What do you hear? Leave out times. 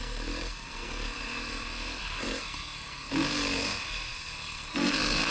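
Husqvarna dirt bike engine running as the bike is ridden along a wet dirt trail, with a low wind rumble on the helmet microphone.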